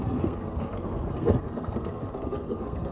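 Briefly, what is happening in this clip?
Traxxas Stampede RC monster truck driving over gravel and dirt: a steady crackling rumble of tyres crunching and the chassis shaking, picked up by a camera mounted on the truck itself.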